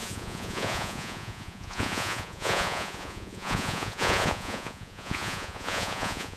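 Tent fabric rustling in a series of swishes as it is handled and packed, over wind rumbling on the microphone. Two sharp knocks come about three and a half seconds in and again just after.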